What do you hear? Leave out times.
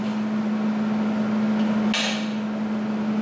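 Hobart wire-feed welder tack-welding steel scrap. It crackles and sputters in several separate bursts.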